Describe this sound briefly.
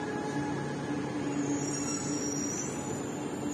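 Chennai Metro train running alongside the platform as it slows: a steady loud rumble of wheels and running gear.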